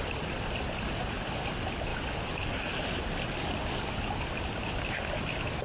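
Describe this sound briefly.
Steady outdoor background hiss.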